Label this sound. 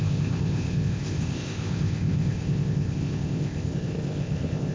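rumble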